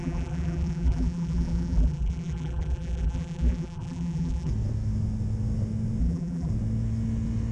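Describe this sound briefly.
Aprilia Tuono's engine heard from the rider's seat under steady wind rush.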